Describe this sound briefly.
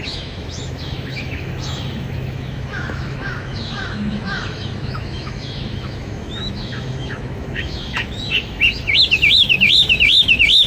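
Chinese hwamei singing: scattered single notes and short phrases.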